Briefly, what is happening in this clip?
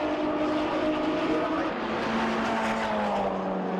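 Race car engines running loudly.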